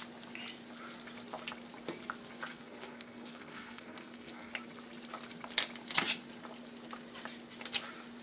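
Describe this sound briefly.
Metal ladle scooping thick chicken pot pie stew out of a stainless steel pot.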